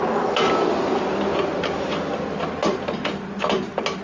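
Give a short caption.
Metal clicks and clinks of drum brake shoes, springs and hardware being handled and fitted against the backing plate.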